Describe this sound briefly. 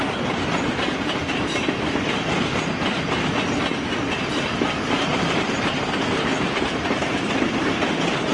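Netherlands Railways Koploper (ICM) electric multiple unit passing.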